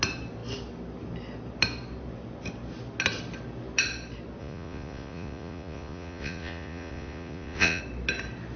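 Metal spoon stirring a dry flour and spice mix in a ceramic dish, with repeated sharp, irregular clinks as the spoon strikes the dish.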